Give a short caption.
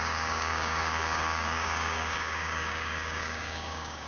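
Small weedeater (string-trimmer) engine driving a motorized ride-on board, running steadily, its pitch shifting a little as it speeds up and eases off.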